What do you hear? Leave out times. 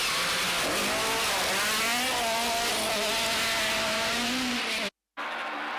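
Rally cars driven flat out on a gravel forest stage, their engines revving hard with the pitch repeatedly climbing and dropping as each car passes. Four short dropouts cut from one car to the next.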